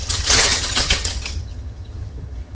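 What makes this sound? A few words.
card pack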